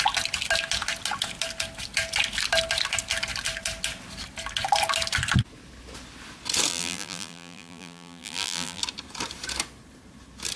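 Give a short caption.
A utensil stirring and beating egg mixture in a ceramic bowl.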